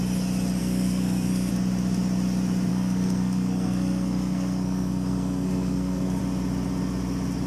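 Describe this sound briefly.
Automatic girth welding machine and its equipment running a weld pass along a tank shell seam: a steady mechanical hum with several low held tones.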